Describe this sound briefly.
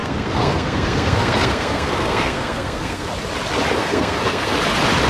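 Small waves washing onto a sandy beach, with water splashing in the shallows and wind rushing over the microphone.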